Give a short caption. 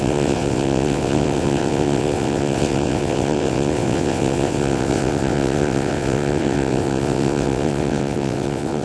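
Jaswant combine harvester running steadily, its engine and threshing machinery droning without a break as it unloads threshed paddy.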